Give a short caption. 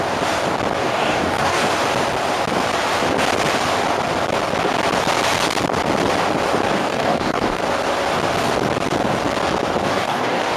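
Wind buffeting the microphone with a steady crackle, over the rushing wash of the sea along a moving ferry's hull.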